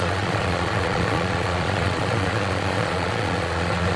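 Steady low mechanical hum with an even hiss, with one brief sharp click at the start.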